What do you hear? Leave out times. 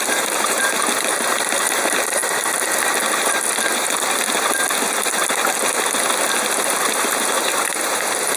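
Underwater coral-reef ambience: a steady, dense crackle of small clicks.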